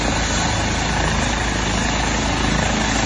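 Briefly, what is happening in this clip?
Airbus H135 helicopter running on the ground with its main rotor turning. Its twin Pratt & Whitney PW206B3 turboshafts give a steady turbine whine over the rotor noise.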